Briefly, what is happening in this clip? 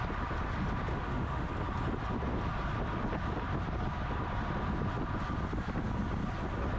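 Steady wind rush buffeting the microphone of a bike-mounted camera on a racing bicycle at speed, as a heavy low rumble. A thin, steady hum sits above it.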